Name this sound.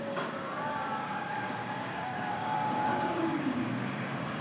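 traffic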